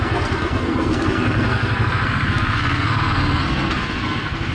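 Royal Enfield motorcycle engine running steadily at low road speed, a low, even thrum as the bike is ridden along.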